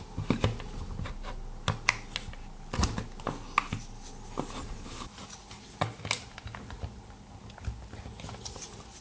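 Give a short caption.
Scattered clicks, taps and scrapes of a hard plastic remote-control case being handled and pried at its seam with a knife blade.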